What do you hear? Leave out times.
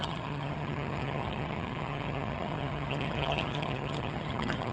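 Kayak being paddled on open river water.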